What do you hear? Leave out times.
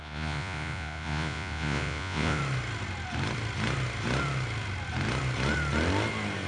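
Honda CM125 Custom's air-cooled parallel-twin engine.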